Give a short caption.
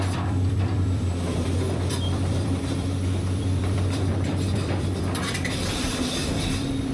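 Tracked excavator at work: its diesel engine runs steadily with a faint high hydraulic whine that slowly rises and falls, while its boom swings.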